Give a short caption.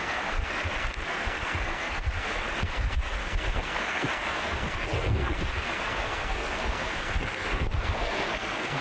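Steady rush of flowing stream water, with low rumbling gusts of wind on the microphone now and then.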